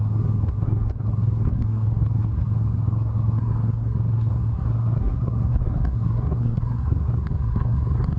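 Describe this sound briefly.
Motorcycle engine running steadily as the bike cruises along the road, with wind and road noise. The engine note stays even, with no change in speed.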